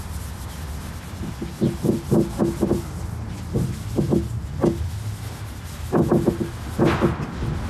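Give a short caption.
Cloth rag rubbing stain into a wooden tabletop, in runs of quick back-and-forth strokes with short pauses between runs.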